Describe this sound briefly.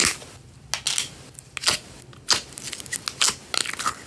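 Clear green glitter slime being pulled from a plastic tub and squeezed by hand, giving a string of sharp, sticky pops and clicks with soft crackling between them.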